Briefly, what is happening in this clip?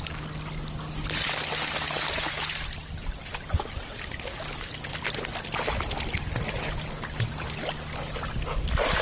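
Pond water splashing and sloshing in a few bursts as a Labrador and its puppies swim and clamber in and out at the grassy edge, with occasional puppy whimpers.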